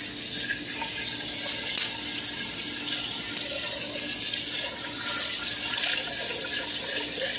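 Water from a kitchen faucet running into a stainless steel pot of cubed potatoes, a steady rush that grows slightly louder as the pot fills. A single sharp click about one and a half seconds in.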